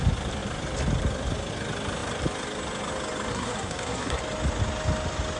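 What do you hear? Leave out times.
A road vehicle's engine running with a steady low hum.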